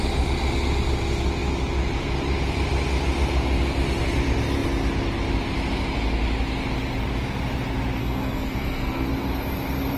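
Steady low rumble of distant vehicles, with a faint steady hum and no sharp events.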